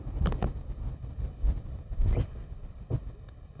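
A few short knocks and clicks over a low rumble, the sharpest about half a second in.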